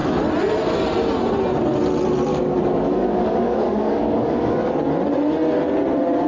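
Several racing superbike engines revving as the bikes pull away down the start straight. Their pitches rise and fall and overlap one another.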